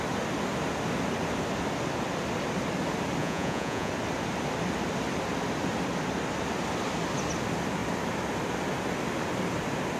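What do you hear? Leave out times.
River water rushing through open sluice gates: a steady, even roar of falling water that does not change.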